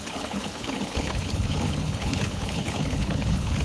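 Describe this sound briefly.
Steady rain falling during a thunderstorm.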